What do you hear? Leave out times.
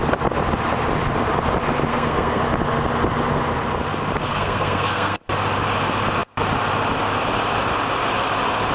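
Bus engine and road noise heard from inside the moving bus: a steady rumble with wind and tyre hiss, the engine hum shifting in pitch now and then.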